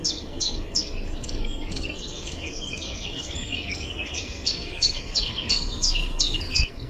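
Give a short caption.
Small birds singing and chirping.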